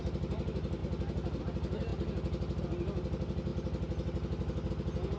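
A small engine idling steadily with a fast, even pulse.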